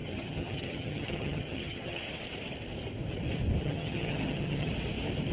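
Steady rushing of sea water and surf as a whale breaks the surface, churning the water.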